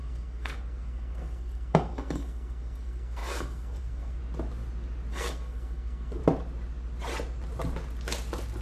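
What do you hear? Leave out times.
Plastic wrap crinkling and tearing as a sealed 2013 Panini Prominence football card box is opened and its cellophane-wrapped pack of cards handled.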